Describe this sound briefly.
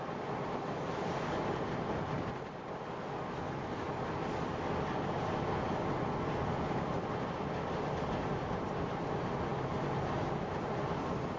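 Steady rush of wind on the microphone and sea water at open sea, with a low drone underneath and small dips in level a few times.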